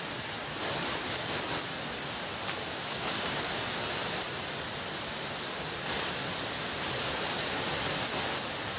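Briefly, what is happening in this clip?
Insects chirping in short, irregular bursts of quick pulses, with a faint steady high trill behind them.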